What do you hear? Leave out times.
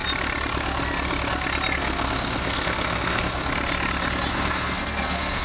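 Heavy Caterpillar earthmoving diesels, a 630B scraper and D7E pusher dozer, running steadily under load.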